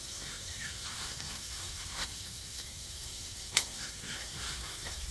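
Snips cutting off a plastic zip-tie tail: one sharp click nearly four seconds in, with a few fainter ticks and a faint low rumble that rises near the end.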